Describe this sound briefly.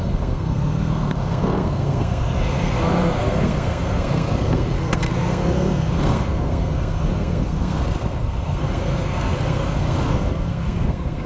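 Yamaha WR250R single-cylinder four-stroke dirt bike engine running under changing throttle as it is ridden along a dirt single track, pitch rising and falling. Wind noise on a helmet-mounted microphone sits over it, with a few sharp clicks of brush or stones striking the bike.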